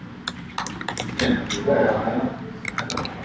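Computer keyboard keys being tapped: a faint, irregular run of about a dozen quick keystrokes.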